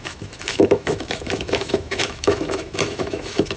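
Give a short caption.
Magazine paper crinkling and rustling as it is folded and creased by hand, with many sharp, irregular crackles.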